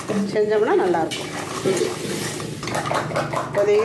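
Raw crab pieces being mixed by hand in a stainless steel kadai, the hard shells clattering and scraping against the metal bowl.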